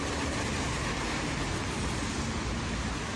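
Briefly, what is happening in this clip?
Steady hiss of rain and car tyres on a wet city street, with low rumbles of passing traffic.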